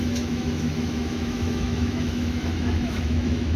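A tram running, heard from inside the passenger cabin: a steady low rumble with a constant hum.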